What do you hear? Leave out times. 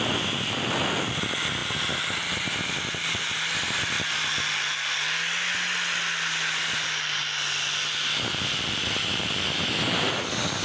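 Angle grinder with a red abrasive/polishing disc running against a steel pliers jaw clamped in a vise: a steady grinding hiss over a low, wavering motor hum.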